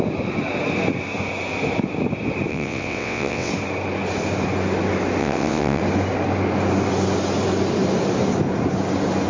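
Electric train running by at the platform, its wheels and running gear rumbling steadily. A high, steady wheel squeal fades out about three and a half seconds in, and a low steady hum comes in behind the rumble.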